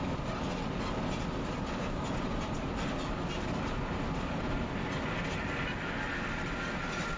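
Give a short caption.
Steady drone of a Hino RK coach running at highway speed, heard inside the cabin: engine and road rumble with light rattling.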